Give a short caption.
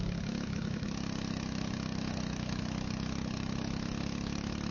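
Briggs & Stratton LO206 single-cylinder four-stroke kart engine running hard at racing speed.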